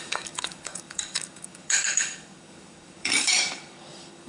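Metal spoon clinking and scraping against a small glass bowl while stirring a thick spice marinade: a quick run of sharp clinks in the first second and a half, then two short rasping scrapes.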